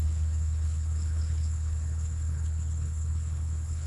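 Crickets or other insects chirring steadily, with small chirps now and then, over a loud, steady low rumble.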